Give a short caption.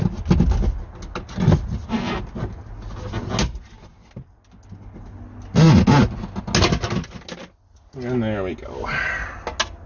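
Plastic centre dash trim and the screws behind it being worked loose by hand. Irregular clicks, knocks and rattles of trim and hand tools, with a few louder knocks scattered through.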